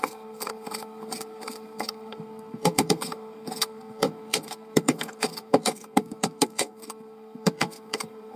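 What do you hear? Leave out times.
A large knife chopping raw chicken breast on a wooden cutting board: sharp, irregular knocks of the blade hitting the board, often in quick runs of several strokes, with a faint steady hum underneath.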